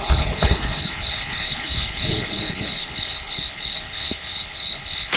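Night insects calling, a cricket-like chirp pulsing steadily about three times a second over a faint continuous high hum. A single sharp snap comes near the end.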